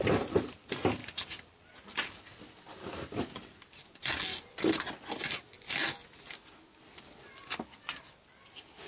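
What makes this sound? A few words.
handling noise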